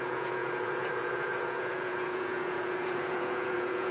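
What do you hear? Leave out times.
Acra 2260 engine lathe running with its spindle at 230 RPM in low range: a steady mechanical hum with a constant whine. Its headstock gearing sounds good.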